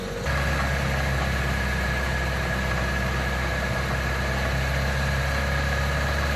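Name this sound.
bus engine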